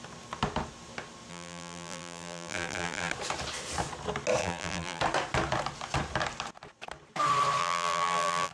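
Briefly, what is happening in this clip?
Cuisinart Smart Stick immersion blender mixing lye water into oils for cold-process soap.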